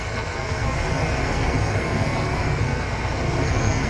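Steady low rumbling background noise, with no distinct events.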